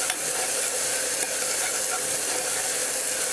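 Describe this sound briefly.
Chopped onion and ginger-garlic paste sizzling in hot oil while a metal spoon stirs and scrapes it around a pressure cooker, with a few sharp clicks of the spoon against the pot. A steady hum sits underneath.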